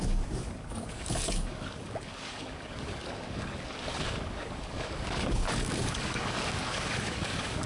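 Wind buffeting the microphone and water washing along the hull of a Laser (ILCA) sailing dinghy under way. Louder gusts come just after the start and again around six seconds in.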